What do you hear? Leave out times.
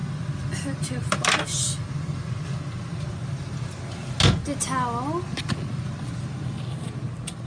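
Small bathroom cabinet doors clicking.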